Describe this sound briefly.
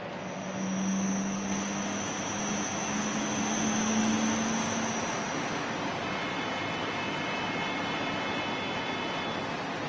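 CT scanner running a scan.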